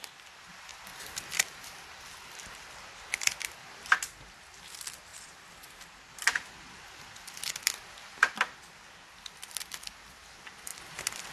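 Pruning shears snipping through an orchid's old, dead roots: about a dozen sharp snips at irregular intervals, a second or two apart.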